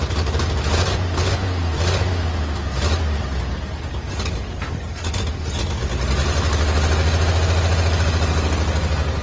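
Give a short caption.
1956 Chevrolet truck's 235 cubic-inch inline-six running at low speed while the truck creeps forward.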